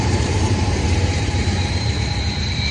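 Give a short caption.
Freight train rolling past.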